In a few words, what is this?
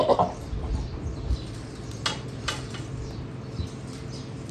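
goat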